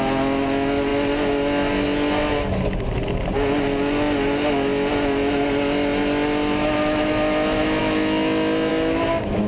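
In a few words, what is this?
race car engine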